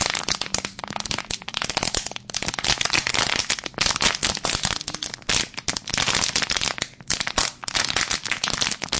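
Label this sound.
hair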